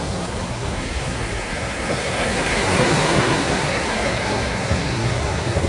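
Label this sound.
ocean waves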